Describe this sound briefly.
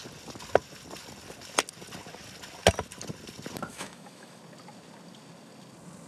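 Split firewood logs knocking and clunking against each other as they are set down and stacked.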